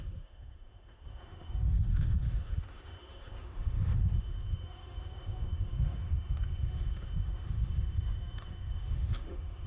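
Wind buffeting the microphone on a small fishing boat at sea, in gusts that swell and fade with the loudest about two and four seconds in, over a faint steady hum.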